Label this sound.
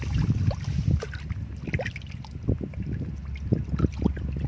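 water splashing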